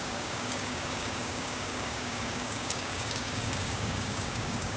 Sound effects > Natural elements and explosions
Rain (moderate)
Moderate rain and some thunder in the back. Recorded in springtime in the north of Italy
thunderstorm, field-recording, rain, nature